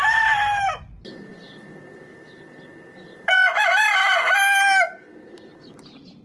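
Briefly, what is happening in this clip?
Black Rhineland roosters crowing.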